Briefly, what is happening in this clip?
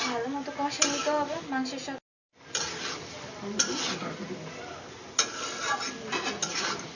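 A spatula stirring and scraping chicken and chana dal in a metal karahi, with repeated scrapes against the pan over a steady frying sizzle.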